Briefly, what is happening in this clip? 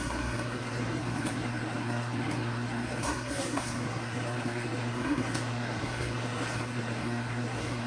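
Water boiling hard in the base of a stainless steel steamer pot, a steady rumble with a low hum under it, steaming fish in the tier above. A few light clicks come through it.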